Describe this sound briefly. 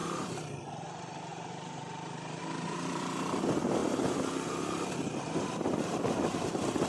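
Motorcycle engine running while riding along a dirt trail.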